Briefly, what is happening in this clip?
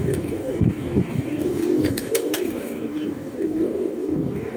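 A flock of domestic pigeons cooing, many low coos overlapping without a break.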